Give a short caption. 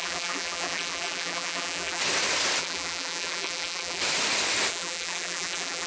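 Small waterfall pouring over rocks: the steady, unbroken rush and splash of falling water close to the microphone.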